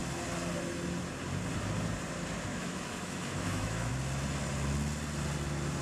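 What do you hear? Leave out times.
Kubota combine harvesters' diesel engines running hard under heavy load while one combine tows another out of deep mud.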